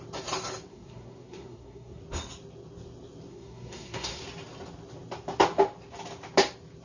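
Kitchen clatter of cookware and utensils being handled on a counter: a few rustling scrapes and knocks, then three sharp clinking knocks in the second half, two in quick succession and one just after, over a steady low hum.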